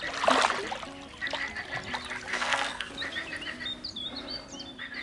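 A released mirror carp splashing in shallow river water, two strong splashes about a second and two and a half seconds in, a sign of a lively fish swimming off. Birds are calling in the background.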